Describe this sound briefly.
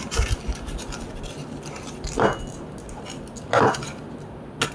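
Hands rearranging folded paper pieces in two bowls: four sharp taps and knocks against the bowls, with light paper rustling between them.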